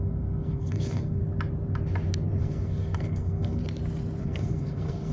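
A steady low hum with a constant tone running under scattered small, irregular clicks and ticks.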